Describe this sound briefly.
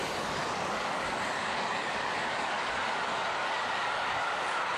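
Peppercorn A1 Pacific steam locomotive 60163 Tornado approaching at speed.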